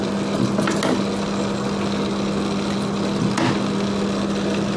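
A few short sharp clicks from hands handling a small tool and parts on a workbench: a pair about a second in, then a single louder one about three and a half seconds in. A steady low electrical hum runs underneath.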